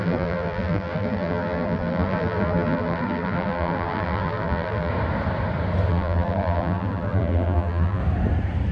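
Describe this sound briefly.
Marine AV-8B Harrier jump jet hovering, its Pegasus turbofan giving a loud, steady jet noise.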